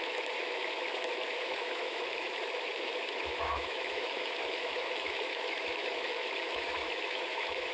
Soundscapes > Other
251006 Albi Fontaine de la passerelle - Hydrophone resting flat
Subject : Hydrophone soundscape of the fountain near the new passerelle (pedestrian bridge) Date YMD : 2025 October 06 Location : Albi 81000 Tarn Occitanie France. WIth a DIY piezoelectric hydrophone. Weather : Nice sunny day. Low to no wind. Processing : Trimmed and normalised in Audacity. Notes : Thanks to Felix Blume for his help and instructions to build the microphone, and Centre D'art le Lait for organising the workshop to build the DIY hydrophone. Note Rivers are low. Tarn probs has 1m less and Ruisseau Caussels some 30cm less.